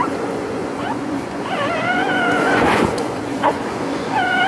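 Newborn puppies mewing: a high-pitched, wavering cry about two seconds in and a shorter falling cry near the end.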